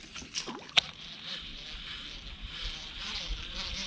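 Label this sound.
fishing gear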